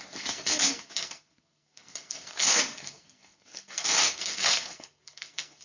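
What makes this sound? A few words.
wrapping paper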